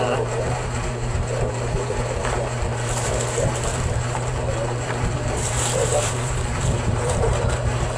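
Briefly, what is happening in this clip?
Plastic bag and packaging rustling as they are handled, in short bursts, over a steady low hum.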